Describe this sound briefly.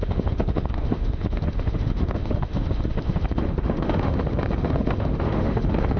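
Bell UH-1 Huey helicopter in flight, heard from inside the cabin with the doors open: the two-bladed main rotor beats rapidly and steadily over the rumble of the turbine engine, with a thin high whine coming and going.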